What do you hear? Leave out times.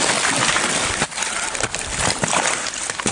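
Rubber boots sloshing and crunching through wet slush, broken ice and shallow meltwater, step after step, with a steady loud wash of noise under the steps.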